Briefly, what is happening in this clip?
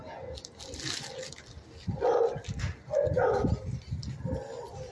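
Dogs barking in short, irregular barks, some coming in quick pairs, spread through the whole stretch.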